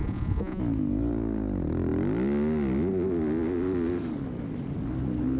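Motocross bike engine heard from the rider's helmet, racing hard with the revs rising and falling repeatedly under the throttle, easing off briefly a little after four seconds before climbing again.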